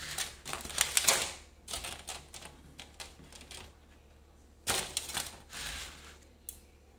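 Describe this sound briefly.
Thin clear plastic lid of a takeaway food box being unclipped and pulled off.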